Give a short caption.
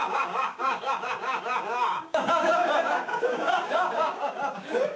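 Several people laughing hard together, one voice loudest.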